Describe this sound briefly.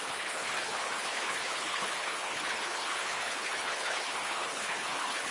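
Heavy rain falling steadily, a dense, even hiss that doesn't let up.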